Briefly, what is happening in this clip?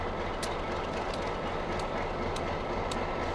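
Ex-White Pass & Yukon Alco diesel locomotive running steadily on a narrow-gauge line, growing slowly louder.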